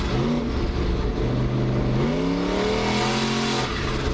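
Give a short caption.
Turbocharged LM7 5.3-litre V8 in a Chevrolet S-10 pickup, heard from inside the cab, accelerating hard.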